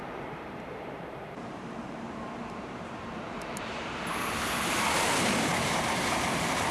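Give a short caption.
N700-series Tokaido Shinkansen trains running through a station at speed.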